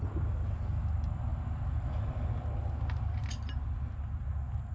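A steady low rumble, with a few light metallic clinks about three seconds in as wrenches and the power-steering line fittings on the steering rack are handled.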